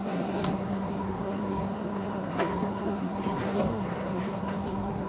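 Room tone: a steady electrical hum with a few faint, scattered clicks and small handling noises.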